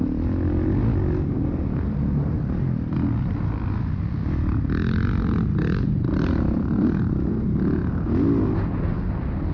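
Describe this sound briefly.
Motocross dirt bike engine under a rider at race pace, the revs rising and falling repeatedly as it accelerates and backs off through the track's straights and turns.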